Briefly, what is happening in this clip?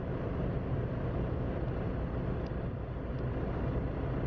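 Heavy diesel trucks idling.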